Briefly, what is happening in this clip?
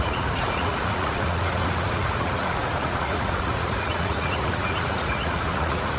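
Steady outdoor ambience: an even rush of flowing river water, with a few faint bird chirps.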